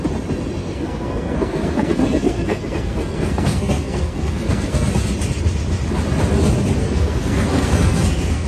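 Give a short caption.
Norfolk Southern manifest freight train's tank cars and hoppers rolling past at close range: a steady rumble of steel wheels on rail with clicking over the joints, rising and falling in loudness as each set of wheels goes by.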